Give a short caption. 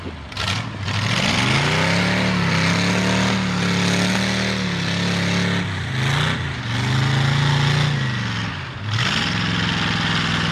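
Ford 460 big-block V8 with open headers, revving hard under load in a mud truck.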